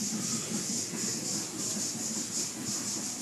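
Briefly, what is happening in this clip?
Automatic car wash heard from inside the car: a spinning cloth brush slapping and scrubbing against the window and side of the car under water spray, a steady hiss that pulses in a quick, even rhythm.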